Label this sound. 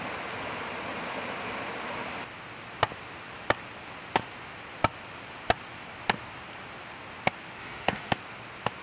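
machete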